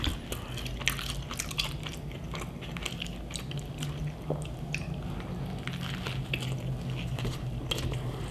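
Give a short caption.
Close-up chewing of a bite of Burger King Whopper: wet mouth smacks and clicks, steady biting and chewing.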